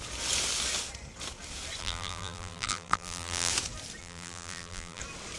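Dry reeds and rushes rustling as a hand pushes them apart, in three separate surges, with a sharp click a little after two and a half seconds in.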